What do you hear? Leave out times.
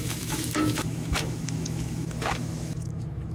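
Beef chorizo and eggs sizzling on a hot flat-top griddle.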